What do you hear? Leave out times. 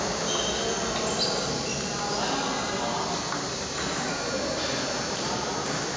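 Table tennis balls clicking irregularly as they bounce on tables and strike paddles, over a background of voices chattering.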